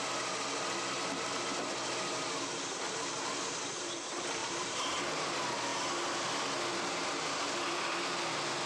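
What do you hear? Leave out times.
Truck engine running on gasoline vapor drawn from a homemade vapor chamber through the carburetor, with no liquid fuel reaching the carburetor. It runs steadily.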